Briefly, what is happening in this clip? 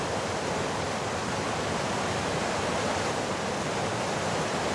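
Waterfall running high with heavy whitewater: a steady, unbroken rush of falling water.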